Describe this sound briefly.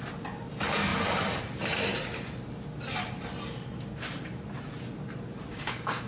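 A metal oven rack and a glass baking dish clattering and scraping as the dish is pulled out of a wall oven.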